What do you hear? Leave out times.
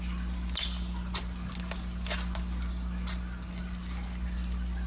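Fluffy slime squished and pressed by hand, with irregular wet clicks and pops as air bubbles in it burst.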